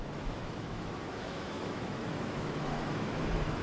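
A steady, broad rushing noise with no clear pitch, slowly growing louder.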